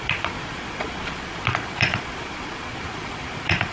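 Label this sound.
computer keyboard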